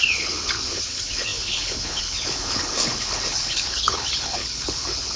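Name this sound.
insects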